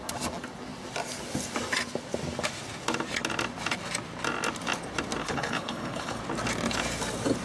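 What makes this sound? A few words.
headlight bulb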